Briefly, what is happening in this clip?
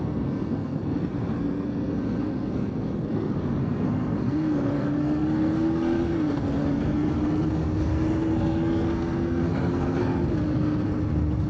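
Yamaha R15 sport bike's 155 cc single-cylinder engine pulling hard at highway speed.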